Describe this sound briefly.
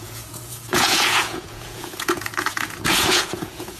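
Hands squeezing and crumbling packed baking soda that has been left to dry too long and is hard to break apart.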